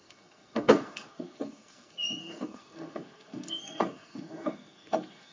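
Irregular wooden knocks and thumps, the loudest about half a second in: a long stick carried by a dog bumping the railings of a wooden boardwalk as it walks along the planks.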